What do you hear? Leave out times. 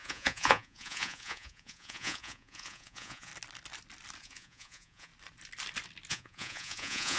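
Cardboard packaging and a clear plastic bag being handled and crinkled as a cable is unwrapped: irregular rustles and crackles.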